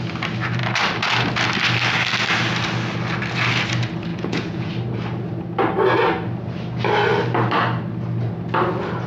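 Sheet of baking parchment being unrolled from its roll and smoothed flat on a tabletop, crinkling and rustling in irregular bursts, busiest in the first few seconds.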